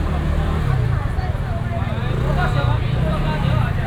雙和市場, Wanhua Dist., Taipei City - Walking in the traditional market
Walking in the traditional market, traffic sound